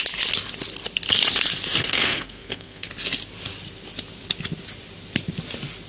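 Foil wrapper of a Yu-Gi-Oh! booster pack crinkling and tearing as it is pulled open and the cards are slid out. The noise is loudest for the first two and a half seconds, then only a few light clicks of the cards being handled.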